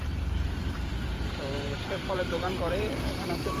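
Steady low rumble of street traffic, with people talking from about halfway through.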